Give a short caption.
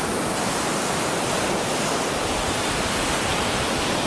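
Ocean surf breaking and washing up the beach, a steady loud rush, with wind rumbling on the microphone.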